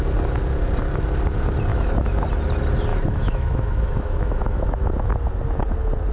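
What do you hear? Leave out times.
A small engine runs steadily while moving, its pitch slowly rising and falling, with heavy wind noise on the microphone.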